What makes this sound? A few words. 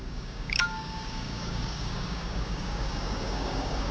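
chime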